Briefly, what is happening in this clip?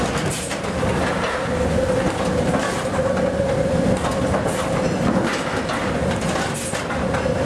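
Forging presses and dies working red-hot steel into barn cleaner chain links: a steady machine hum with repeated metal clanks and impacts at uneven intervals.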